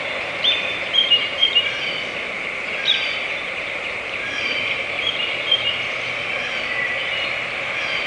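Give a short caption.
Small songbirds chirping faintly outside, many short high notes scattered throughout, over a steady background hiss.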